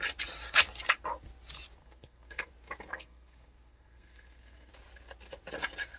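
Scissors snipping through a thin book page: a run of quick cuts over the first few seconds, a pause, then a few more snips near the end.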